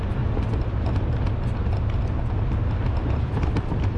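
Footsteps on a paved street during walking, heard as a run of short clicks over a steady low rumble on the handheld action camera's microphone.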